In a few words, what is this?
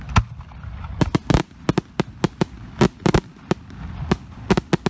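fireworks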